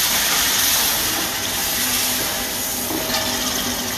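Curry paste of fried onion, garlic and spices in hot oil hissing and sizzling steadily in a karahi, just after a little water has been poured in. The hiss eases slowly toward the end.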